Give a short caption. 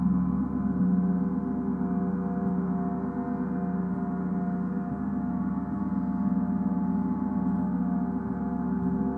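Gong played continuously, a sustained, dense wash of overlapping steady tones with a strong low note, swelling gently now and then rather than sounding as separate strikes.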